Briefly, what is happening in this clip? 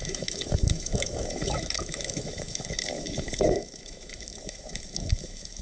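Water gurgling and sloshing, heard through a submerged action camera during spearfishing, with many short clicks and knocks.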